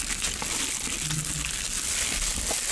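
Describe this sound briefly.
Close-miked eating of sauced Korean fried chicken (yangnyeom chicken) held in a plastic glove: the glove crinkles while the chicken is bitten and chewed in many small, irregular clicks and sticky mouth sounds.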